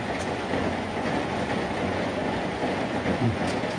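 Steady rain falling, an even hiss with a few faint ticks in it.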